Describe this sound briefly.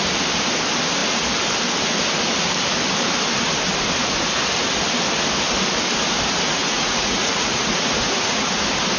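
River water rushing steadily, an unbroken even hiss.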